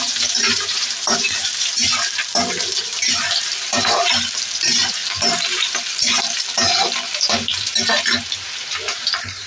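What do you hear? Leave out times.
Onion and green chillies sizzling in hot oil in a kadai, with a spatula scraping and tapping against the pan in quick strokes.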